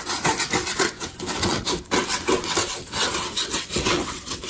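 Small scissors snipping through folded construction paper: a quiet run of short, irregular snips, a few a second, with light paper rustling.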